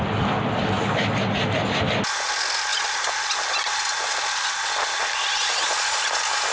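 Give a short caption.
Hand sanding of a wooden coat hanger: sandpaper rubbing back and forth over the wood in quick, repeated hissing strokes during its final finishing.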